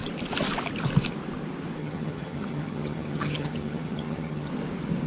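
Shallow river water running, with splashing from a trout in a landing net held in the water during the first second or so, and another short splash about three and a half seconds in.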